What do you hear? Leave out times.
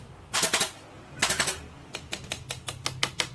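Sharp knocks: three short clusters of quick strikes.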